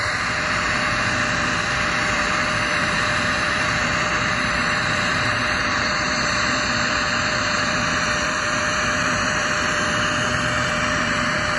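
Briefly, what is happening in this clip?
TIG welding arc giving a steady hiss while the cap pass is laid on a 2-inch pipe coupon.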